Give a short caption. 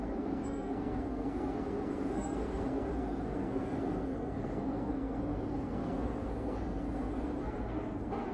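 Madrid Metro train running through a tunnel, heard from inside the carriage: a loud, steady rumble and drone of wheels and running gear.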